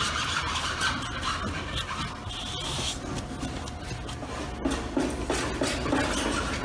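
A paintbrush spreading contact cement along the edge of a wooden board, making soft rubbing strokes, with a few light knocks about five seconds in.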